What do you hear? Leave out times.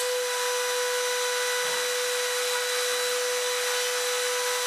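Compact trim router with a straight bit running at speed with a steady high whine.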